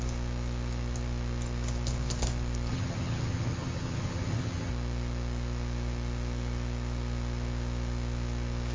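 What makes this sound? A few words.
computer keyboard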